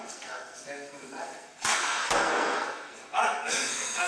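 A loaded barbell power clean: two sharp knocks about half a second apart, a little under two seconds in, as the bar is pulled from the hips and caught at the shoulders, with a short rattle after them.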